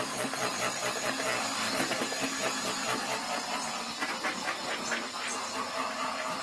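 Electric hand mixer running steadily, its beaters whirring through cream cheese and butter in a stainless steel bowl, with quick irregular clicks of the beaters against the bowl.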